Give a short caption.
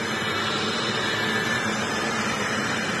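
ILIFE T20s robot vacuum running: a steady whirring hiss as it drives along the floor.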